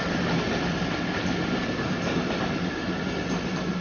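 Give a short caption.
PT INKA-built broad-gauge passenger coaches rolling past close by, their wheels clattering and rumbling on the rails. The sound holds steady.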